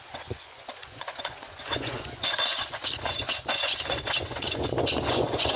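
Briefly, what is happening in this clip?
Two-wheeled field gun being hauled over grass by hand.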